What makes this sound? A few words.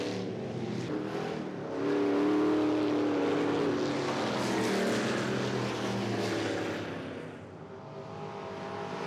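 race car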